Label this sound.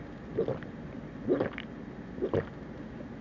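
gulping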